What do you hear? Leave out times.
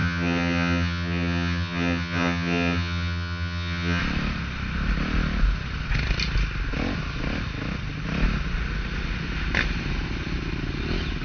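Kawasaki KX250F four-stroke single-cylinder dirt-bike engine running at low, shifting revs, with clattering and knocks from the bike over the rough track.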